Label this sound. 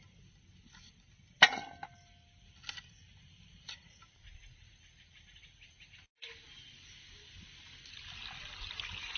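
vegetable cutting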